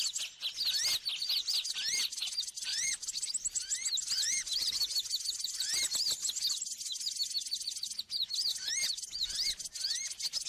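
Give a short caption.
Bird-lure recording (suara pikat): dense, continuous rapid chirping and twittering of small birds.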